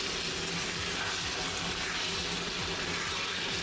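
Chopped onions, pine nuts and tuna frying in oil in a pan, sizzling steadily while a wooden spoon stirs them and breaks up the tuna.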